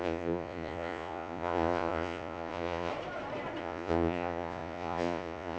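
A bowling ball rolling down a wooden lane and striking the pins, over the chatter of people in a bowling alley.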